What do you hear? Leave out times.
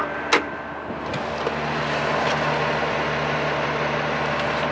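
STC 500 truck crane's diesel engine idling steadily.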